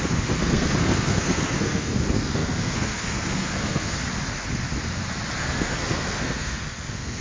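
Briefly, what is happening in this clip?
Strong wind buffeting the phone's microphone in a loud, gusting rumble, over choppy lake waves washing onto the shore.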